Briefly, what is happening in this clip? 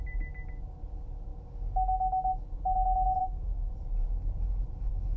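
Low, steady in-cabin rumble of the Opel Insignia's 2.0-litre four-cylinder biturbo diesel and tyres at slow speed.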